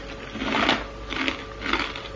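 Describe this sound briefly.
Crunchy chewing of a crispy fried chicken skin snack mixed with the crinkling of the plastic snack bags being picked up and handled, in irregular short bursts.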